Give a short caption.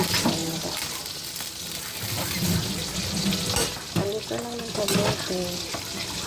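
Metal pot of leafy greens cooking on a stove: a steady hiss throughout, with a few sharp metal knocks.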